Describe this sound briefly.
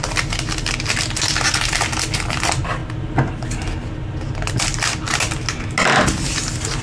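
Foil wrapper of a football trading-card pack crinkling in the hands and being torn open.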